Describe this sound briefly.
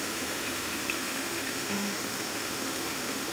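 Water running steadily into a kitchen sink, with faint drips and trickles as water is poured by hand over a baby in a plastic baby bathtub.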